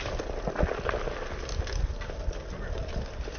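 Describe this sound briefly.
Wind rumbling on the microphone while riding over rough ground, with irregular knocks and rattles and a faint steady hum underneath.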